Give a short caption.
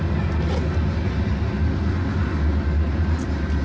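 Steady low vehicle rumble heard from inside a car, with no sudden events.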